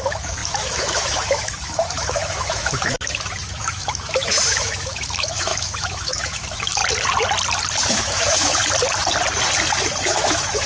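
Water splashing and trickling in many small, irregular splashes and drips; the sound cuts off suddenly near the end.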